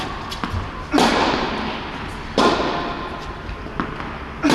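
Tennis ball struck by rackets during a rally, three loud sharp pops with a ringing echo from the hall, and fainter ticks of the ball bouncing between them.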